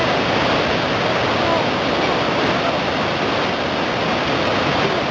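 Loud, steady roar of whitewater pouring down a river fall and rapid.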